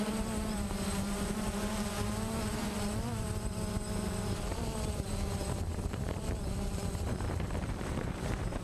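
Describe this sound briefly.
DJI Phantom quadcopter's motors and propellers buzzing, heard from the camera mounted on the drone.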